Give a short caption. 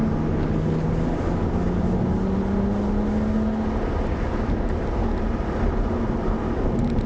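BMW 135i's turbocharged straight-six engine and the road and tyre noise heard from inside the cabin while driving. The engine note rises several times as the car accelerates.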